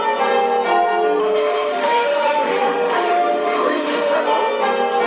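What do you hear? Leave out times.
A ring of six church bells, tenor 13 cwt, rung full circle on ropes, striking one after another in continuous descending runs, the rhythm of English change ringing.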